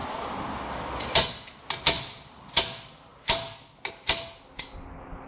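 Slide hammer bolted to a car's front wheel hub: about eight sharp metal clanks, each with a short ring, as the weight is driven against its stop to pull the hub out of the knuckle.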